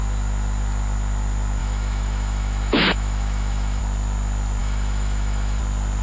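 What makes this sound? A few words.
game sound effect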